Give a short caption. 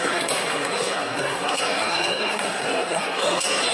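Table tennis rally: the plastic ball clicks sharply off the bats and the table in quick alternation, over the steady murmur of a busy sports hall.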